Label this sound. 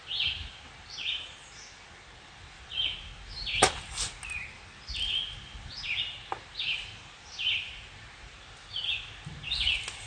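bird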